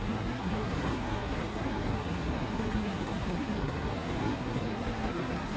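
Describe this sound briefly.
Suzuki GSF1250 Bandit motorcycle on the move: a steady rush of wind and road noise with the engine underneath, holding an even level throughout.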